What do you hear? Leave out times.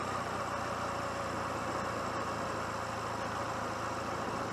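1996 Honda CMX250C Rebel's parallel-twin engine running at low road speed.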